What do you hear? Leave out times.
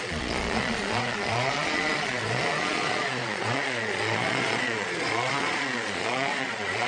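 Chainsaw engine running and revving up and down over and over in short blips as the chain shaves the skin off an apple.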